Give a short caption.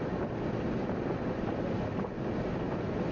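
Steady road and wind noise of a car driving at highway speed, with a few faint knocks.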